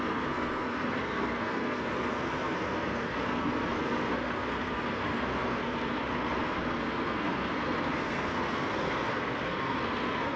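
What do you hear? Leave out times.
Diesel engine of a Peterbilt semi truck idling steadily.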